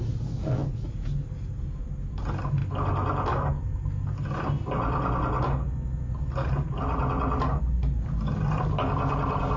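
Desk telephone's rotary dial being turned and whirring back, four spins of about a second each with short pauses between, over a low steady hum.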